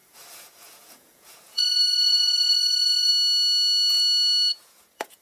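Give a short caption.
Handheld stud and cable detector beeping.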